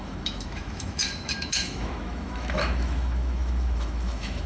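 Long steel screws clinking as they are picked up and handled: about five light, sharp metallic clicks in the first three seconds.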